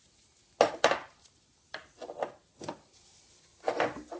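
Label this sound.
steel wool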